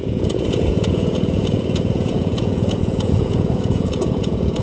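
A small engine running steadily at constant speed, with a light ticking about four times a second.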